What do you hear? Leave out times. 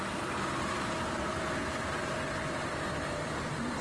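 Diesel engine of a KiHa 40 railcar running, heard from inside the car.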